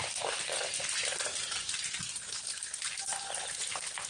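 Cowboy coffee just at the boil in a metal coffee pot over a wood fire, stirred with a wooden stick: a faint bubbling, sizzling hiss with scattered small clicks.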